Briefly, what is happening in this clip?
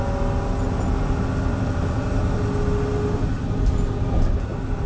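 MAN NL202 diesel city bus idling at a standstill.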